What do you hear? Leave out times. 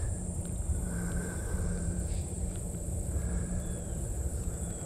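Steady high-pitched insect chorus.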